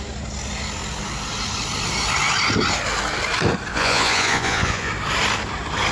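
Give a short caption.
Mugen MBX7R 1/8-scale RC buggy driving hard, its motor note rising and falling with the throttle as it comes near and goes away. A few sharp knocks stand out as the loudest moments.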